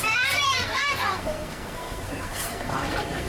Noe Valley, San Francisco, CA, USA - Elevation Sound Walk
Recordings starting at the top of Billy Goat Hill Park and ending in Mission. Recordings took place every 5 minutes for 1 minute and was then added together in post-production. The path was decided by elevation, starting from high to low.
19 September